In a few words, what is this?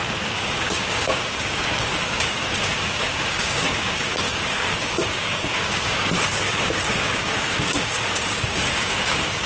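frying food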